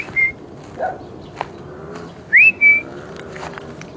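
Loud whistling: someone whistles three times, each a quick upward swoop into a short held note. A short lower call comes about a second in.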